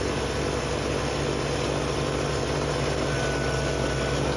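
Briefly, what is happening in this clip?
Kubota BX2822A compact tractor's diesel engine running steadily under load while driving its front-mounted snowblower, louder as it comes close.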